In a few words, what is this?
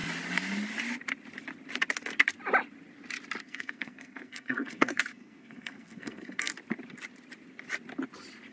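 garden hose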